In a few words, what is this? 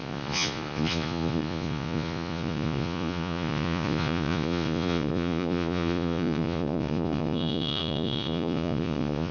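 motorcycle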